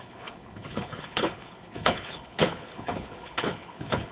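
Trampoline bouncing: the mat and its steel springs squeak and thump with each bounce, about twice a second, the strokes getting louder as the jumper goes higher.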